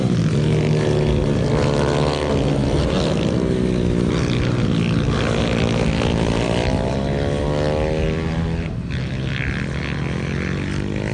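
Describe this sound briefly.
Small-capacity pit bike engines on track, revving up and down again and again as the bikes accelerate out of corners and shut off into them. At times two engine notes overlap.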